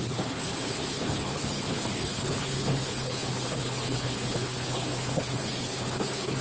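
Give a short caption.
Inside a truck cab driving in heavy rain: a steady hiss of rain on the roof and windshield over the engine and road noise.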